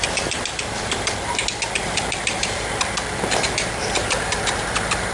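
Quick, irregular light clicks and crackles, several a second: feet and paws scampering and stepping on dry, leaf-littered dirt as a puppy darts around a man. A low steady rumble sits under them.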